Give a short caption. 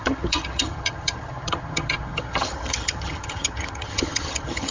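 Ratchet wrench with a 12 mm socket clicking in short, irregular runs of sharp ticks while loosening the bottom nut on a drive-belt tensioner.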